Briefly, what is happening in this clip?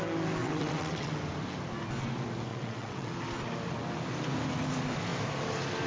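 A field of enduro stock cars running laps around the oval, heard faintly from across the track. Several engine notes overlap, rising and falling as the cars go around.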